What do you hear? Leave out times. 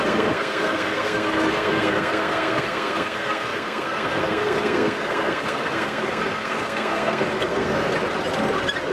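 MTZ-82 tractor's four-cylinder diesel engine running under way, heard from inside the cab, with scattered clicks and knocks of the cab rattling.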